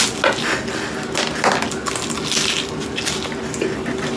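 Biting into a slice of pizza and chewing: a few crisp crunches of the crust in the first couple of seconds, then quieter chewing and mouth sounds. A faint steady hum lies underneath.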